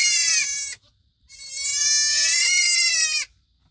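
A young goat kid bleating: two long, high-pitched bleats, the second a little longer and rising slightly in pitch.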